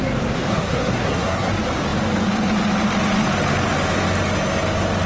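A full-hybrid city bus drives past and away, its engine running with a steady low hum. About one and a half seconds in, a thin high whine from the drive rises in pitch as the bus gathers speed.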